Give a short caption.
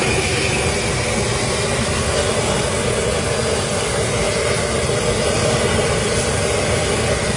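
Food deep-frying in a large wok of hot oil.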